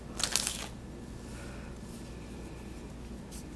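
Pokémon trading cards sliding against each other as a stack is flipped through by hand: a short soft swish about half a second in, and a fainter one near the end.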